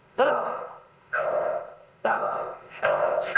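A medium-sized red merle herding dog barking at the front door, five sharp barks about a second apart, the last two closer together, each trailing off with a short echo. It is alert barking, the kind a dog gives when someone is at the door.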